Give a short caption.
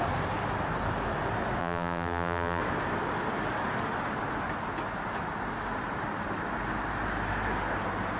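Steady city street traffic: cars driving past in a continuous stream.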